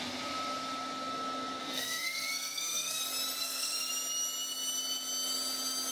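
Homemade jet engine built from a truck turbocharger running loudly, a harsh rush over a steady low hum. About one and a half seconds in, a whine rises from the turbo spooling up and keeps climbing in pitch.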